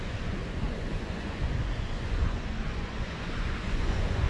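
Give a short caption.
Wind buffeting the microphone, heaviest in the low end, over the wash of waves on a sandy beach.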